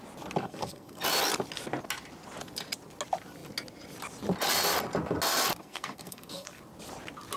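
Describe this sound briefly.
Light clinks, clicks and scrapes of metal fasteners, hand tools and engine parts being handled while a Toyota Prius's EGR cooler and valve are refitted.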